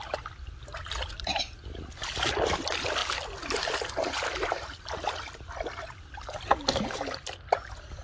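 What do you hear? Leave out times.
Shallow pond water splashing and sloshing around a person wading through it.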